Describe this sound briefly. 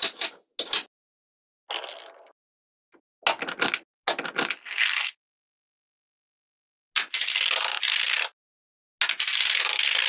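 Small magnetic balls clicking together as they are snapped into place, in quick runs of sharp clicks.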